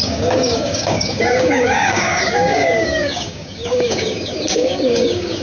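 Domestic pigeons in a loft of Madrasi pigeons cooing, short low arched coos about once a second. A rooster crows once in the background about one and a half seconds in.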